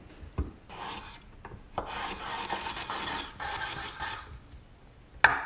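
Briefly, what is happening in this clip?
Chef's knife slicing a cucumber on a wooden cutting board: irregular knocks of the blade on the board.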